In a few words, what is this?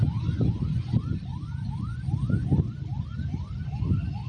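chirping call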